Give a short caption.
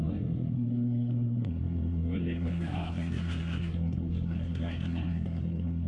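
Nissan 240SX S14's engine idling steadily just after being started, with voices talking over it in places.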